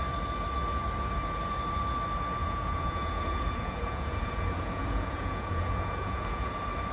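Tyne and Wear Metrocar train standing at the platform with its equipment giving a steady high-pitched whine over a low rumble.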